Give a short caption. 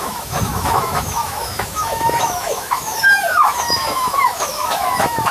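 A litter of puppies eating dry kibble from a shared metal bowl: scattered clicks and crunching.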